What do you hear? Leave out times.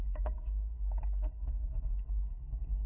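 Steady rumble of wind and riding noise on a bicycle-mounted GoPro camera during a ride, with a few brief rattles.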